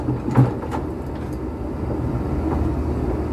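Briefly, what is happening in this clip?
Wooden cattle squeeze chute with its gates and levers knocking and clanking at irregular intervals over a steady low rumble.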